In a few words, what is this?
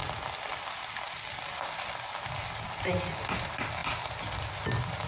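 frying food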